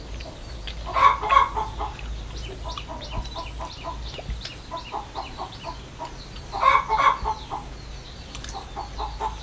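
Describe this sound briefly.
Bird calls repeating in short bouts of quick pulses.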